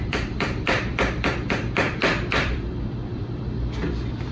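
Hammer tapping the end cap onto a homemade pool-noodle slip float: about ten quick, sharp strikes, roughly three a second, then a pause and one more strike near the end.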